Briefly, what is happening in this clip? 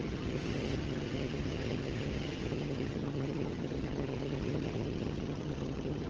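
Biplane's propeller engine running steadily in flight, heard from the open cockpit with heavy wind rush on the microphone.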